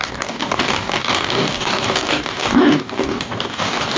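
Plastic snack-chip bag crinkling and rustling as a hand reaches in for chips, with crunching from thick, crunchy cheese and onion chips being chewed.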